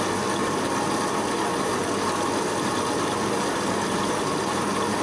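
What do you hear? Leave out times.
Hoover Optima OPH714D washing machine filling with water through its inlet valve.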